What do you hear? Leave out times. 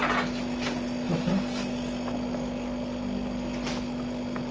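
Steady low electrical hum in a quiet room, with a few faint short clicks and taps as a plastic spoon is handled against a bowl of pancake batter.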